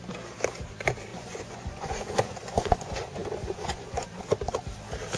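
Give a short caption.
Cardboard packaging box being handled and pulled apart by hand: irregular taps, knocks and scrapes of cardboard.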